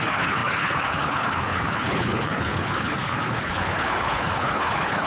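Steady outdoor city ambience: a low, even rumble of distant traffic.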